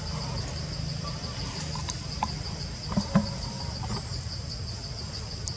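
Insect chorus in the forest: a steady, rapidly pulsing high buzz. A few faint knocks and snaps sound about two to three seconds in.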